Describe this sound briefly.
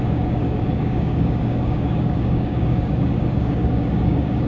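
Steady low hum with a faint background rumble, unchanging throughout.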